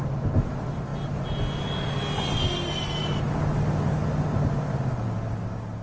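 Police transport van driving, heard from inside the rear cabin: a steady low engine drone with road noise. A thin high whine joins about one and a half seconds in and lasts about two seconds, and the sound fades out at the end.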